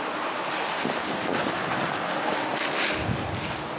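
Wind buffeting the microphone: a steady rush with a low rumbling gust near the end. A few brief scuffing noises come about a second in.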